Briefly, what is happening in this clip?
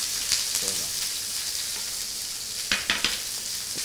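Zucchini, baby corn and carrot sizzling in hot fat in a ridged grill pan alongside a searing beef fillet. A few sharp clicks come from metal tongs tapping the pan as the vegetables are turned.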